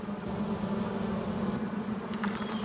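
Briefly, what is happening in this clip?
Honey bees humming steadily over an open hive, a low even buzz.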